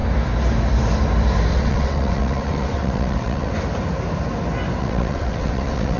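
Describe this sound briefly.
Diesel freight train moving along the track: a steady, loud low rumble of locomotive and rolling railcars.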